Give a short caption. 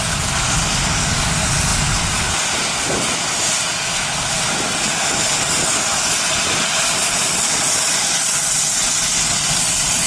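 Steam locomotive on a sugar cane train working with a steady hiss of steam and exhaust.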